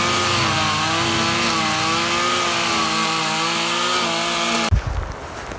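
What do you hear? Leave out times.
An engine running at a steady speed.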